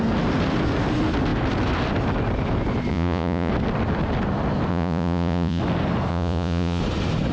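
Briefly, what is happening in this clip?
Honda CB650R's inline-four engine running under way, its note rising and falling with the throttle, over steady wind rush.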